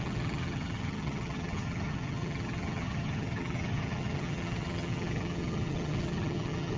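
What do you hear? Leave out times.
Engine of a tracked walk-behind snowblower running steadily while it clears deep snow, an even hum at one constant pitch.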